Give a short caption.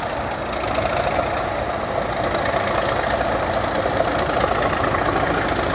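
Two coupled Class 37 diesel locomotives with English Electric V12 engines running past at close range, a steady loud engine sound throughout.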